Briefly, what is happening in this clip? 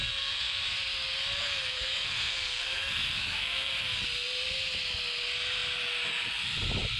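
Zipline trolley's pulley wheels running along a steel cable.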